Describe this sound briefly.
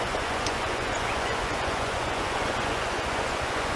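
Steady rushing of a fast, high-running river.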